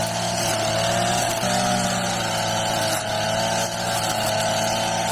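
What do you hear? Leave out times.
Gasoline brush cutter (string trimmer) engine catching and idling steadily.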